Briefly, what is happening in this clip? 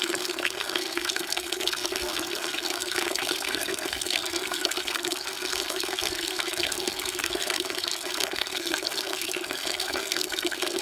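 Water pouring in a steady, unbroken stream from the spout of a stone temple water trough (sugwak) and splashing into the basin.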